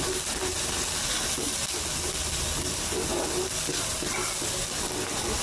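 Chopped onions and garlic sizzling in hot oil in a frying pan, stirred with a spatula that scrapes and taps against the pan now and then.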